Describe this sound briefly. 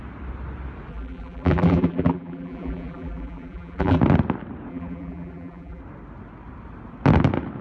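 Aerial firework shells bursting.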